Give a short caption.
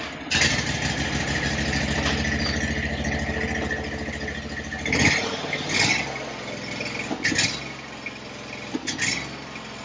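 Zero-turn riding mower's engine running.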